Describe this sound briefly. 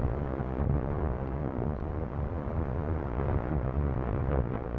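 Deep, steady rumble of an erupting fissure vent.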